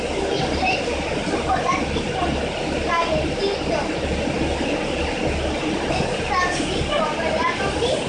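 City transit bus engine idling at a stop, heard from inside the cabin as a low rumble that pulses about twice a second, under the chatter of passengers and children.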